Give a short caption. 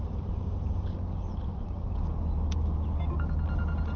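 Boat outboard motor idling with a steady low rumble.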